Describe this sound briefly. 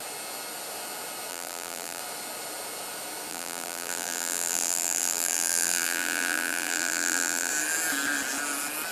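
Dremel rotary tool with a grinding disc running steadily at high speed.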